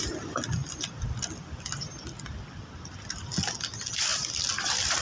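Footsteps crunching and rustling in dry leaf litter and twigs on a forest floor: a few faint crackles at first, then denser, louder crunching from about three and a half seconds in.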